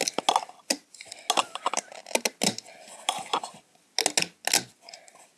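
Irregular clicks, snaps and short scrapes of rubber loom bands and the plastic loom being handled as a band bracelet is pulled off its pegs.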